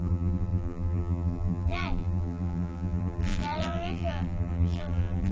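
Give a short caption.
Steady low rumble of wind and road noise in the open cabin of a 1967 Lincoln Continental convertible driving with the top down.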